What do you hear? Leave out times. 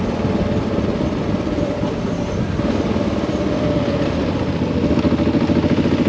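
Motorcycle engine running under way, its pitch rising and falling with throttle and gear changes over a steady rush of noise.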